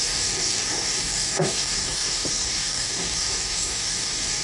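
Ground-chicken patties frying in oil in a skillet: a steady, faint sizzle. A single sharp knock about one and a half seconds in, and a softer one shortly after.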